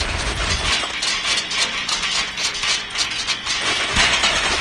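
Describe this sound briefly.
Foley of a heavy metal tool chest tumbling down a wooden staircase.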